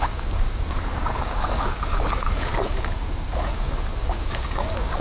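A hooked bass splashing at the surface as it is reeled in on a baitcasting reel, in short irregular bursts, with steady wind noise on the microphone.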